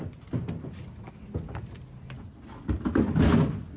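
Irregular knocks and clatter from unloading work: a hand truck rolling over paving and stacked plastic shipping packaging being handled. About three seconds in comes a louder scraping rattle lasting most of a second.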